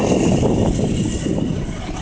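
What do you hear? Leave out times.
Wind rushing over the microphone and low road rumble from riding in traffic.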